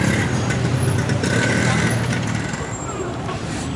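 Street traffic: a motor vehicle's engine running nearby, a steady low rumble that fades after about two and a half seconds, with faint voices of passers-by.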